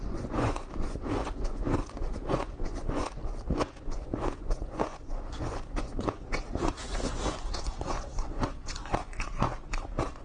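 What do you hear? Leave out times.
Close-miked crunching and chewing as spoonfuls of crisp white chunks dusted with green powder are bitten and eaten, a dense run of crisp crunches throughout.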